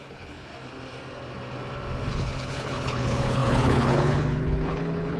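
Snowmobile engine approaching and passing by. It grows louder to a peak about three and a half seconds in, drops slightly in pitch as it goes past, and then begins to fade.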